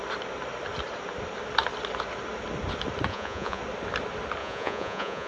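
Cardboard packaging being handled and pried open by hand: scattered light clicks and crinkles, with one sharper click about two seconds in, over a steady background hum.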